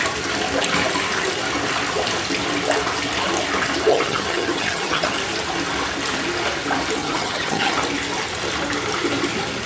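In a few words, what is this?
running water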